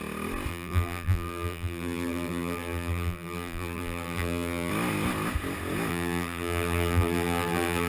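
AJP SPR 310 enduro bike's engine under way, the revs rising and falling repeatedly as it pulls through the gears. Scattered sharp thumps come through as the bike rides over rough ground, one heavier knock in the second half.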